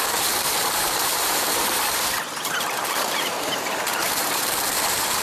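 Airport luggage trolleys loaded with bags rattling as they are pushed over paving and asphalt; the rattle drops and changes about two and a half seconds in.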